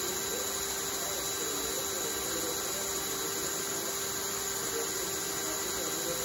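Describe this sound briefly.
Cordless drill running at a constant speed, spinning a homemade wooden centrifuge rotor: an even whirr with one steady tone that holds its pitch throughout.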